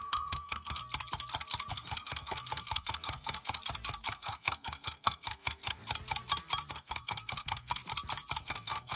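A wire whisk beating a frothy coffee-and-milk mixture in a glass measuring jug, its wires clicking against the glass in a rapid, steady rhythm that stops just before the end.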